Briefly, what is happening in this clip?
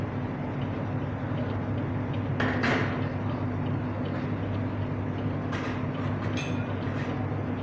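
Steady low machine hum with a constant tone.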